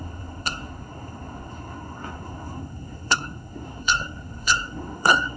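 A dog's squeaky plush toy squeaking five times as a toy poodle bites it: once about half a second in, then four squeaks in quick succession, about two a second, the last one the loudest and longest.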